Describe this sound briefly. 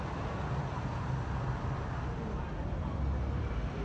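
Car engine running with road and traffic noise, heard from inside the car as it moves off.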